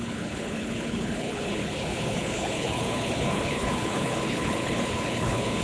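Toyota Crown's engine running at a raised idle that drifts up and down on its own, with a thin steady whine coming in about halfway. The unstable high idle is a fault the owner ties to a soft brake-booster vacuum hose that collapsed and to a misplaced part in the throttle.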